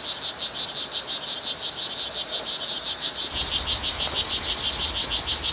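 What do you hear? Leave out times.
Male strawberry poison-dart frog (Oophaga pumilio, 'blue jeans' morph) giving its advertisement call to attract females: a long, rapid series of high chirps.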